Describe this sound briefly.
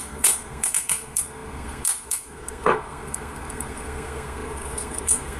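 Objects handled on a wooden tabletop.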